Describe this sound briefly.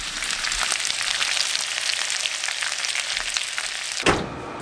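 Diced potatoes sizzling and crackling in hot bacon grease in a cast-iron pot, a dense hiss full of small pops.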